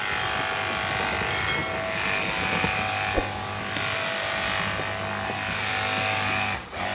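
Electric pump of a battery-powered backpack sprayer running steadily with a hum and a constant hiss, briefly dropping out near the end.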